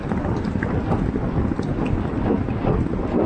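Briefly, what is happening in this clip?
Racehorse galloping on turf, its hoofbeats under steady wind noise on the jockey's camera microphone.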